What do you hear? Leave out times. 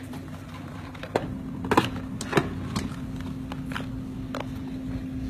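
Electric nail drill buffing a fingernail.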